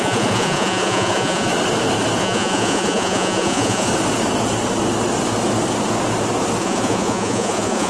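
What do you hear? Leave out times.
JR East E233-series electric train pulling into the platform.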